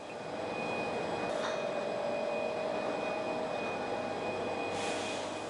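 Forklift running as it carries a pallet of glass bottles: a steady mechanical hum with a whine, and two brief hisses, one about a second in and one about four and a half seconds in.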